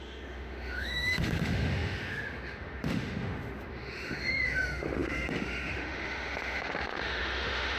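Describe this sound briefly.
Aerial firework shells going off: a series of sharp bangs at uneven intervals, several coming in quick pairs or runs.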